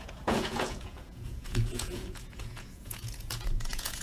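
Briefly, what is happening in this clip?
Crinkling of foil trading-card packs and rustling cardboard as the packs are lifted out of a hobby box.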